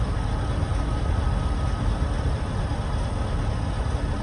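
Steady low rumble of a vehicle engine idling.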